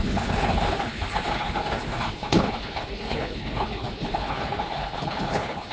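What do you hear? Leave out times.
Heavy thunderstorm rain falling, a steady hiss with scattered drops tapping on the balcony windows.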